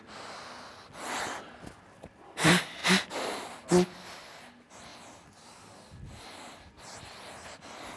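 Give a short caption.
A man breathing hard through a breathing-restriction training mask.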